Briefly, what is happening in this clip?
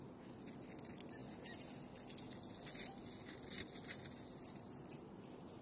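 Footsteps crunching and squeaking in snow, in irregular bursts with pauses between.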